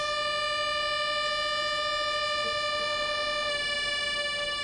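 Pipe organ sounding one long, steady high note that cuts off suddenly near the end.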